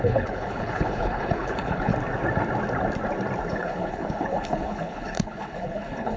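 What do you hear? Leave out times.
Muffled underwater water noise picked up through a camera's waterproof housing, with scattered sharp clicks.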